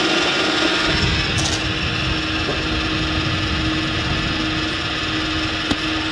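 Fuel dispenser pumping diesel into a car's tank: steady hum of the pump with fuel rushing through the nozzle, the hum stopping near the end.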